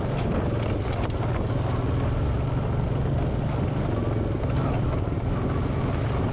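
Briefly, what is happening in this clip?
ATV engine running as a steady low drone while the machine drives along a rough grassy trail, with wind rumble on the microphone.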